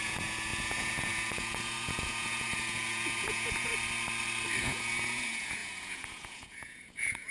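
Honda Aero 80 scooter's 80cc two-stroke single held at steady high revs while the rear tyre spins and smokes on asphalt in a burnout, with frequent sharp clicks. The engine note drops away about five and a half seconds in.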